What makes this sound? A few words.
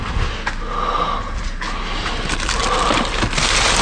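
plastic bags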